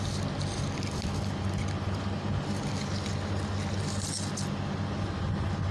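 A steady low hum, with a few brief, faint crinkles of folded paper being handled about a second in and again a little after four seconds.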